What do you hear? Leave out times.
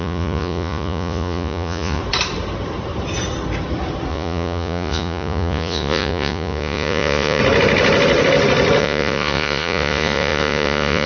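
Pillar drill press running.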